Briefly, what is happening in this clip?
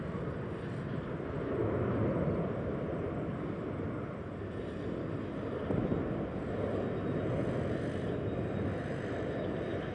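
Distant rumble of a Boeing 777's jet engines on final approach: a low, steady noise that swells and eases a few times.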